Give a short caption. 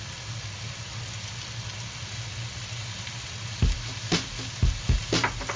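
Julienned vegetables sizzling in a stir-fry wok, a steady frying hiss over a low hum.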